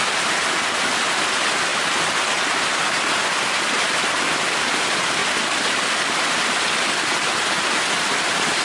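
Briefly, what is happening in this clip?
Steady rushing and splashing of water in a concrete fish tank: water jetting in from inflow pipes, and densely stocked hybrid magur catfish thrashing at the surface as feed is scattered among them.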